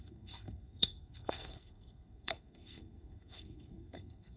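Light metallic clicks and scrapes of snap-ring pliers working a C-clip out of the bore of a transmission cooler bypass valve housing, scattered and irregular, the sharpest click about half a second in.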